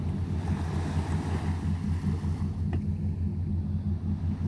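Wind buffeting the microphone in a steady low rumble, over the hiss of small waves breaking on a sandy beach.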